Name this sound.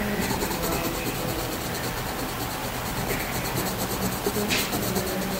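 pen on paper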